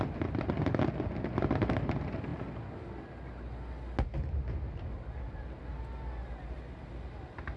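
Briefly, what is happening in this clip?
Fireworks display.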